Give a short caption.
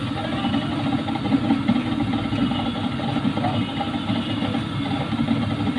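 Motorized potter's wheel running steadily at throwing speed, a constant mechanical hum.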